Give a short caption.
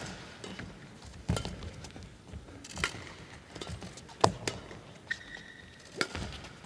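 Badminton rally.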